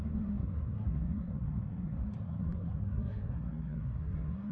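A vehicle engine running steadily at idle: a low hum at an even pitch.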